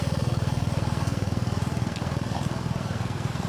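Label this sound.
engine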